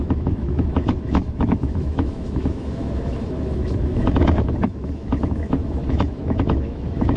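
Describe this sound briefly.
Bicycle ridden over a bumpy grass towpath: a steady low rumble with constant knocks and rattles as the wheels jolt over the rough ground, and wind buffeting the microphone.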